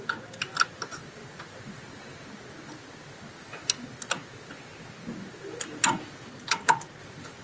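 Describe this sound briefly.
Ratcheting torque wrench, set to about 12 newton meters, clicking as it tightens the thermostat housing bolts: a dozen or so sharp clicks in small groups.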